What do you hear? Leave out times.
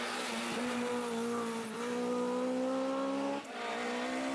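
Ford Escort Mk2 rally car's four-cylinder engine revving hard and being driven through bends, its pitch climbing and dropping again and again through gear changes and lifts.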